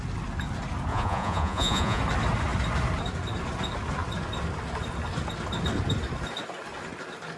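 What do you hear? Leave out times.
Car towing a loaded box trailer on a road.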